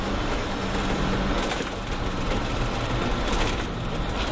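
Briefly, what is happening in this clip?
Inside the cab of a Tadano GT550E truck crane with the windows closed: its Nissan Diesel PF6TB engine running steadily under way, with road and tyre noise.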